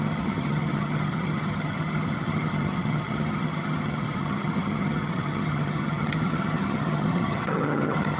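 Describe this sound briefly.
Propeller plane's engine and propeller running steadily in flight, a constant drone with a low hum, as heard from inside the cabin.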